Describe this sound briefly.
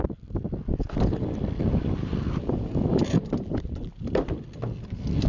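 Raw on-bike action-camera sound of a Vimana dirt-jump bike ridden fast over dirt trails: tyres rumbling over the ground, wind on the microphone, and frequent rattles and knocks from the bike over bumps.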